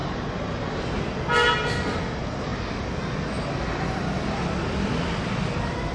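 A short vehicle horn toot about one and a half seconds in, over a steady urban background noise.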